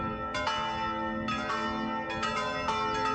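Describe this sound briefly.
Peal of four swinging bronze church bells cast by the Felczyński foundry, tuned A¹, C², E² and G-sharp², ringing together in an open steel bell frame. Their strikes overlap in a steady, continuous clangour with long ringing tones.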